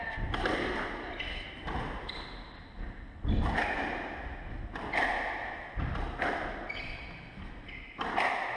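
Squash rally: the ball is struck by rackets and hits the walls with sharp thuds that ring in the court, roughly one a second, with short squeaks from shoes on the wooden floor between the shots.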